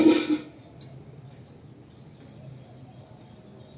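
A young calf gives one short, loud call, about half a second long, right at the start. Faint bird chirps follow in the background.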